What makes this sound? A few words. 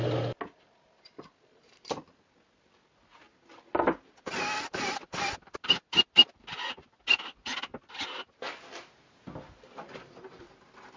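drill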